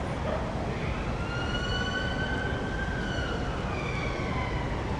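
Emergency vehicle siren in a slow wail, its pitch rising and falling, coming in about one and a half seconds in over steady traffic rumble.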